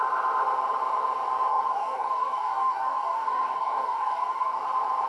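KitchenAid Professional 600 stand mixer running steadily with its wire whisk attachment, beating egg yolks into butter and sugar in the steel bowl: a constant motor whir with a steady hum.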